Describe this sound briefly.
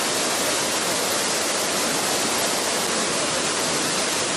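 Swollen Pamba river in flood: fast, churning floodwater rushing in a steady, unbroken rush of noise.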